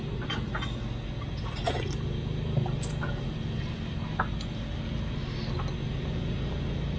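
Steady low hum of street traffic, with a few short, light clicks and clinks scattered through it.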